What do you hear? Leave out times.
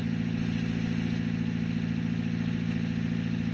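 Washing machine drum spinning at a constant speed, heard from inside the drum: a loud, steady hum with several steady low tones.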